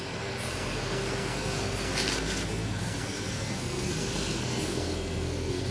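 Diesel engine of a Hino intercity coach pulling away from a stop: a steady low engine drone.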